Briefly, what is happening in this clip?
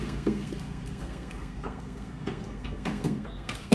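Wet cement mortar being poured and shovelled into a plastic planter mold, with a few irregular knocks.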